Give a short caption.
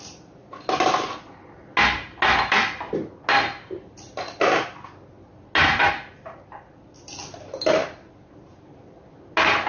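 Small glass jars being picked up and set down on a tabletop, clinking against one another, in an irregular series of sharp knocks, some with a short glassy ring.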